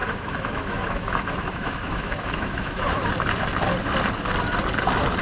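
Steady, even outdoor hiss of a small fountain's water jet splashing into its shallow pool.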